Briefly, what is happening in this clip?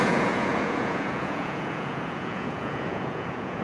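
Boeing 777-300ER's twin GE90-115B turbofans at approach power passing low overhead: a jet roar with a whine that slides down in pitch as it goes by.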